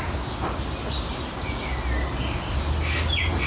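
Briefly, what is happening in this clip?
Birds calling.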